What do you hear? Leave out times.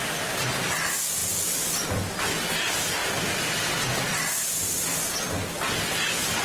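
Automatic seed-bagging machine running through its cycle.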